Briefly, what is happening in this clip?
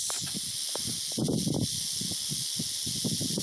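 Mojave rattlesnake (Crotalus scutulatus) rattling its tail in a steady high buzz, a defensive warning given at close range instead of striking.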